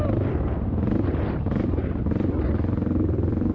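Dirt bike engine running steadily, with even firing pulses. A brief tone rises and falls shortly after the start.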